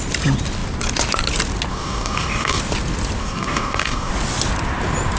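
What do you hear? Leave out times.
Fresh Japanese knotweed stalks snapped off by hand.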